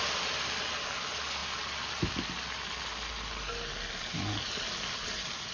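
Chopped tomatoes dropped into a hot pan of frying shallots: a loud sizzle that starts suddenly and slowly eases off. There is a single knock about two and a half seconds in.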